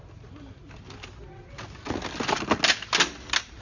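Handling noise from plastic and cardboard toy packaging being grabbed and shifted on a store shelf. About two seconds in comes a rapid, irregular run of sharp clicks and crinkles.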